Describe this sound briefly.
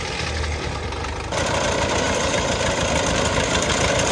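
Tractor's diesel engine running.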